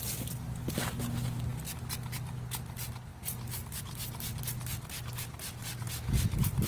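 Light clicks and rubbing from hand-wiping an alloy wheel's spokes with an applicator, over a low steady hum, with a spell of low rumbling near the end.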